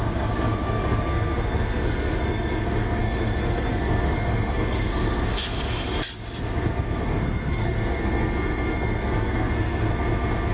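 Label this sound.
locomotive engine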